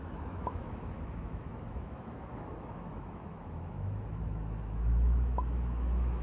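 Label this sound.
traffic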